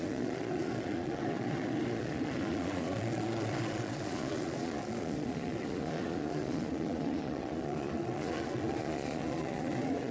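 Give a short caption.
A field of 360 sprint cars' V8 engines running laps on a dirt oval, several engines at once, their pitch rising and falling as the cars accelerate and lift.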